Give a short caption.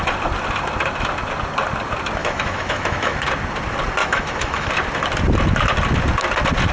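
Steady rain falling, with scattered drops ticking close by.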